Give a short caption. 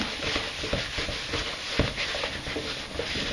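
Crumbly pasta dough of durum semolina, flour and green herb water being stirred in a glazed bowl: a quick, irregular run of scraping and light tapping against the bowl.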